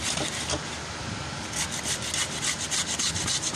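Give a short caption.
Red onion being grated on the fine teeth of a stainless steel hand grater.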